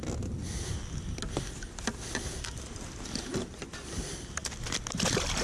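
Wind rumbling on the microphone, with scattered clicks and knocks, thickest about four and a half seconds in.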